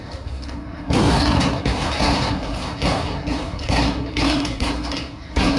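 A toilet cubicle door banging and rattling against its lock, starting suddenly about a second in with a loud thump, then a run of uneven knocks and rattles, and another loud bang near the end.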